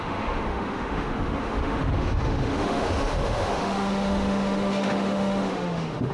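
A car's engine running as the car rolls up slowly and comes to a stop, its note dropping a little near the end, with a sharp click just before it stops.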